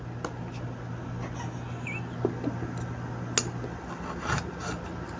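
Kitchen knife slicing carrot on a plate, with a few scattered clicks of the blade tapping the plate, the loudest about three and a half seconds in.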